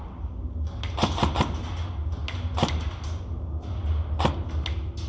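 Airsoft guns firing: a scatter of sharp snaps, a quick cluster about a second in, then single shots spaced out, over a steady low hum.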